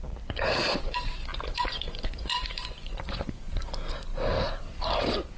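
A person slurping and chewing black bean sauce noodles, with slurps about half a second in and twice near the end. Between them, chopsticks click against the plate.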